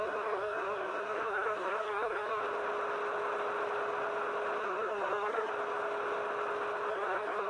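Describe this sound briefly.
Sound-equipped HO scale GE AC6000CW model locomotives playing a steady sixteen-cylinder turbo diesel engine sound through their onboard speakers.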